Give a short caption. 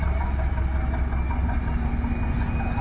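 SM42 ('stonka') diesel shunting locomotive running with a low engine rumble.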